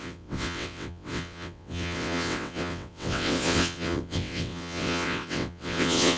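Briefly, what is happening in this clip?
Hands working slime.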